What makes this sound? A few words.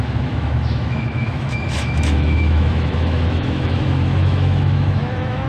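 traffic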